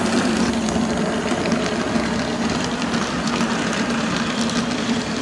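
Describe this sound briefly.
OO gauge model train running on the layout's track.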